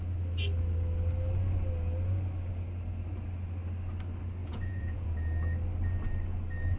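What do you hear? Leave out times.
Excavator's diesel engine running steadily with a low drone, heard from inside the cab, with a faint wavering hydraulic whine.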